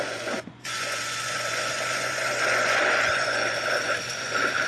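Induction magnetometer data for 11 June 2012, sped up and played back as sound: a steady noisy hiss that drops out briefly about half a second in and swells around three seconds in. It is the day's unusual geomagnetic resonance, whose cause is unknown.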